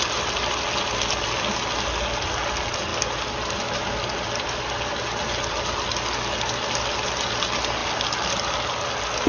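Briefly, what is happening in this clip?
Shrimp and fettuccine sizzling steadily in a frying pan, a fine crackle.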